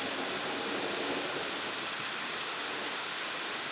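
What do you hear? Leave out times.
Steady rain falling, an even hiss with no clear thunder rumble.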